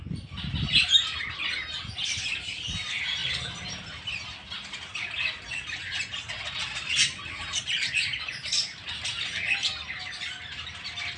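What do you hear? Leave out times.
A flock of budgerigars chattering without pause, a dense mix of warbles, chirps and clicks.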